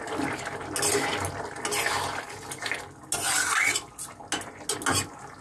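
Metal spatula scraping and stirring vegetable curry in an aluminium kadai, with a loud metal-on-metal clank a little past the middle and a few lighter clinks after.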